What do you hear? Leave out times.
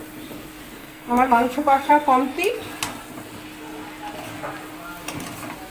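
Metal spatula stirring and scraping goat meat and potatoes in a metal kadai, with scattered clicks against the pan over a faint sizzle, as the curry is fried down in its masala.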